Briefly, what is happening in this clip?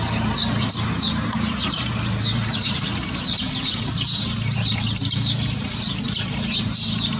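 Common starling singing: a rambling run of quick clicks, rattles and short whistles.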